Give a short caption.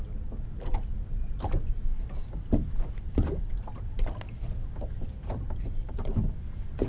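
Small waves slapping against the hull of a fiberglass bass boat: a steady run of irregular knocks over a low rumble.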